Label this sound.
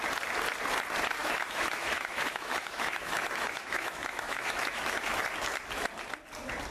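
audience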